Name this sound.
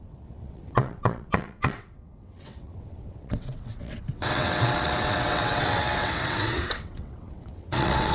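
power tools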